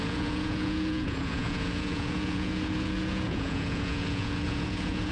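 Corvette time-attack race car's 427 cubic-inch V8 under load, heard from inside the cockpit. The engine note climbs slowly and drops in pitch twice, about a second in and again about three and a half seconds in, as it shifts up.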